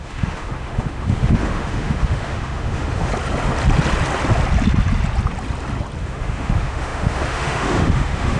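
Small waves washing onto a pebble beach, with wind buffeting the microphone in irregular low rumbling gusts because the recorder's wind-cut filter is switched off.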